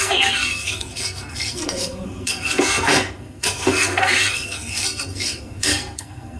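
Metal spoon scraping and clinking against a stainless steel pan while stirring full-cream milk that is being boiled down thick. A run of scraping strokes with a few sharper clinks.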